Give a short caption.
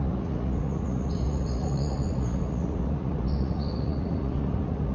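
Thin, very high-pitched trills and chirps of pygmy marmosets.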